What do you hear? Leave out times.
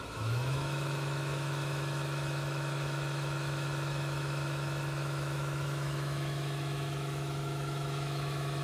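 Tata Signa truck's diesel engine.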